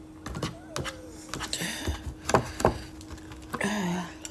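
Plastic cutlery clicking and scraping against food in a cardboard takeout box, about a dozen short sharp clicks. A brief low hum near the end.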